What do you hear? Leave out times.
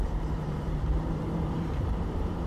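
Ferrari convertible driving with the top down: the engine running at a steady cruise, its note shifting slightly a couple of times, under a heavy rumble of wind on the microphone.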